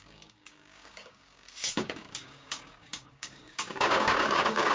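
Beyblade spinning tops clashing in a plastic stadium: a run of sharp clacks from about two seconds in, then a loud grinding rattle over the last second.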